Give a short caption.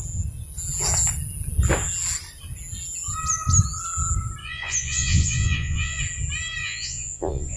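Birds calling at a reedy pond.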